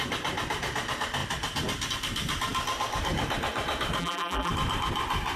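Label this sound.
engine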